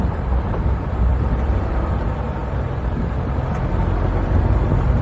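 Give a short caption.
Renault Koleos driving off-road on sand: a low, steady engine rumble mixed with wind buffeting the microphone.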